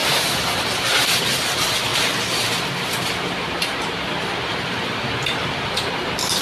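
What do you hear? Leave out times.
A person eating at a table: a few short clicks and knocks from handling food and a plate, with chewing, over a steady background hum.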